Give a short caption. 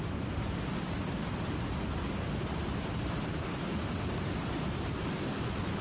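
Stream in spate after heavy rain, rushing over rocks in foaming rapids: a steady, unbroken rush of water.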